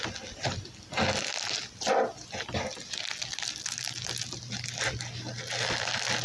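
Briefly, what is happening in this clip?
Bingsu slime (slime packed with small plastic bingsu beads) being squeezed and kneaded by hand, giving dense, irregular crunching and crackling in repeated bursts as the beads grind and pop.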